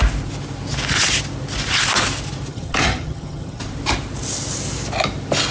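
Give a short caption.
Cardboard packaging handled and slid apart by gloved hands, with irregular rustling, scraping and crinkling of the wrapping: a boxed computer mouse being unpacked.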